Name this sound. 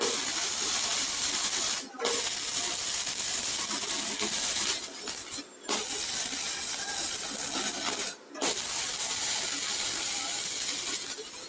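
welding arc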